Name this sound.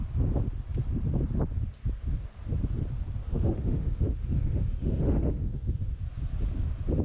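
wind noise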